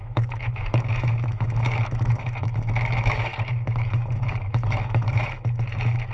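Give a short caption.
Bicycle ride noise picked up by a handlebar-mounted GoPro Hero 4: a steady, loud low rumble of wind and road vibration, with frequent clicks and rattles from bumps in the pavement.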